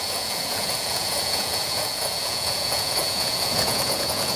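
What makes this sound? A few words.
model steam locomotive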